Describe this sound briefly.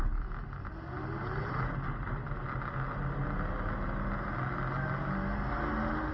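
Stock car engine running hard on an oval, heard from the car's roof, its revs rising and falling through the laps.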